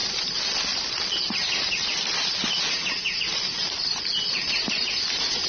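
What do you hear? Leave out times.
A steady high-pitched insect drone, with scattered short chirps, over crackly rustling of dry leaves and twigs as gloved hands dig mushrooms out of the forest floor.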